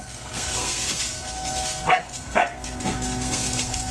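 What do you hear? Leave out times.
Small dog barking and yipping.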